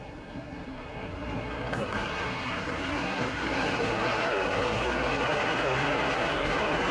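Countertop blender running, its speed turned up from low toward high as it purées cooked vegetables and water into a smooth soup. The motor grows steadily louder, and a high whine joins about halfway through.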